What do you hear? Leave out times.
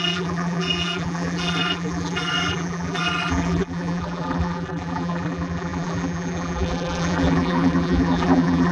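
JCB 3DX backhoe loader's diesel engine running while its warning beeper sounds in steady, even pulses.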